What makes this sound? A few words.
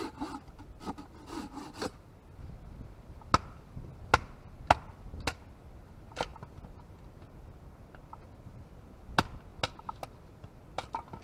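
saw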